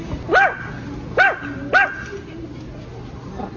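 A dog barking three times in quick succession, short sharp barks spaced under a second apart.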